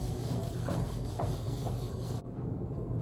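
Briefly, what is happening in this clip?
Whiteboard eraser wiping across a whiteboard.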